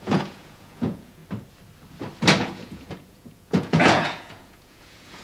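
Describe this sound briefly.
A string of knocks and clunks from things being handled and shifted in a small room.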